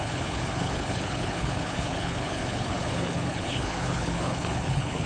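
A car engine idling steadily, with a constant outdoor hiss over it.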